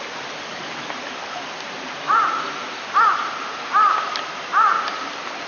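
A bird calls four times, evenly spaced a little under a second apart, starting about halfway through, over a steady hiss of running water.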